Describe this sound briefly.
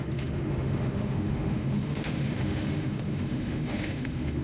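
Steady low mechanical hum of a modified window-washer lift descending on its cables, with scattered light ticks and taps.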